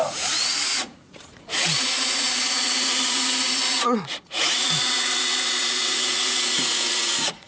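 Cordless drill-driver driving screws into wooden roof timbers: three runs of its motor whine, a short one near the start and then two of about three seconds each, each winding down as the trigger is released.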